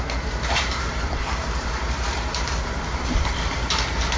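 Small battery-powered Zip Track toy race cars running along the snap-together plastic track: a steady, quiet mechanical whirr and rattle with a few light clicks.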